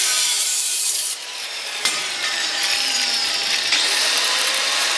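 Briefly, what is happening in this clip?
Angle grinder with a thin cutting disc cutting sheet steel held in a vise, its pitch dipping and recovering as the disc bites.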